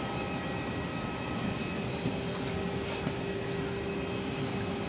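Steady hum and rush of an airliner cabin's air-conditioning on the ground during boarding, with one constant mid-pitched tone running under it.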